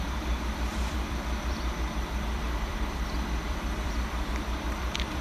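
ICE 3 high-speed train standing at a platform, its on-board equipment running with a steady low hum and rumble. A brief faint click about four and a half seconds in.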